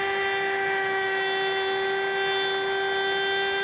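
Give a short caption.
Table-mounted router running with a rabbeting bit, cutting a small rabbet into the edge of a wooden lid.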